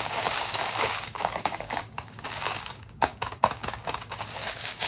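Plastic mailer bag crinkling and rustling as it is handled and worked open by hand, with a few sharp crackles about three seconds in.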